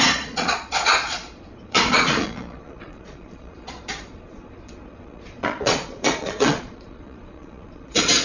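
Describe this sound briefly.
Eating and tableware noises from a child at a high-chair tray, with a fork and a ceramic bowl being handled. They come in four short clusters of clattering bursts with quiet gaps between.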